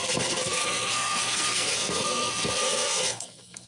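Small battery-powered tabletop vacuum running over a scratched-off card to pick up the shavings: its motor whine rises as it spins up, holds steady, and cuts off about three seconds in.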